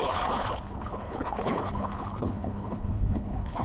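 Water sloshing against a bass boat's hull, with scattered small clicks and one sharp knock about two and a half seconds in. Near the end a hooked bass splashes at the surface beside the boat.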